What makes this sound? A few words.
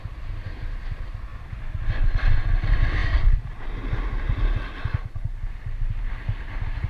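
skis on snow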